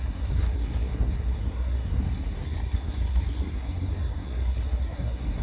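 Caltrain bilevel gallery passenger cars rolling past on the tracks: a steady low rumble.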